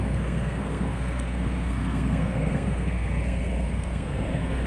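Northrop Grumman E-2 Hawkeye's twin Allison T56 turboprops running steadily as it flies overhead, a low, even drone.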